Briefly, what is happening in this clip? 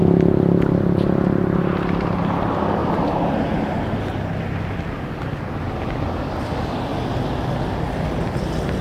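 Road traffic: motor vehicles passing close by, their engine hum swelling as each approaches and fading as it goes.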